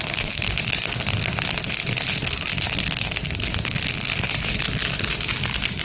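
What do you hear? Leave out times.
Wood fire crackling in a brick fire pit: dense, irregular small crackles and pops.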